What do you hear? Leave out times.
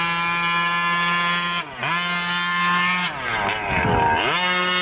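Two-stroke petrol engine of a Losi 5ive-T 1/5-scale RC truck running at high, steady revs.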